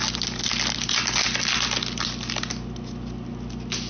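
Foil wrapper of a hockey card pack crinkling and tearing as it is pulled open by hand; the crinkling stops about three seconds in, with one last crackle shortly after.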